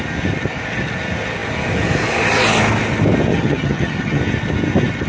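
Ride noise from a bicycle on the move: a constant low rumble with irregular knocks and rattles. A rushing hiss swells up and fades about halfway through.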